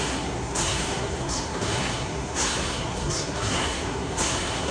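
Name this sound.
packaging machine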